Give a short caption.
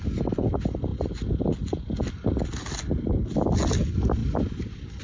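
A steel paint scraper shaving thin slivers of dry soil from the side of a seed trench.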